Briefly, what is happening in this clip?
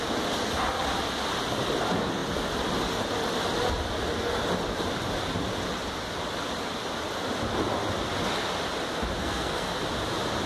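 Steady wash of splashing, churning water from several kayaks paddling around in an indoor pool.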